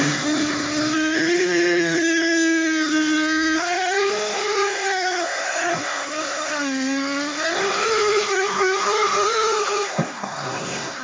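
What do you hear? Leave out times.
Two-stroke chainsaw cutting through the branches of a tree trunk. Its pitch wavers up and down as the chain bites into the wood.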